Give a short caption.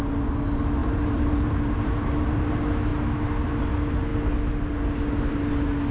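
Car driving at a steady speed: the engine drones at an even pitch over low tyre and road rumble.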